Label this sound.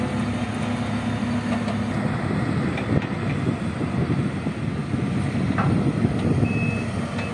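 construction machinery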